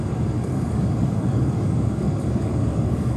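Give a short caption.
Steady cabin noise inside an Airbus A220 airliner on approach: the drone of its Pratt & Whitney geared turbofan engines and the rush of airflow, mostly low-pitched, with a faint steady whine above it.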